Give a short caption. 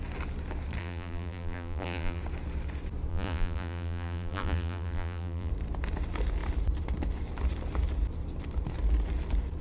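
Soft reformed dyed gym chalk crushed and crumbled by hand, a run of dry crunches and crackles with a few sharper snaps, over a steady low hum.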